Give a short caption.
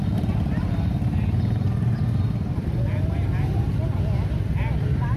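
Busy street-market ambience: motorbike engines running past on the road under steady background chatter of voices.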